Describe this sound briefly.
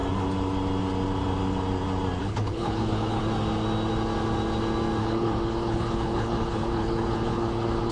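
Side-by-side UTV engine running at a steady pace, heard from on board.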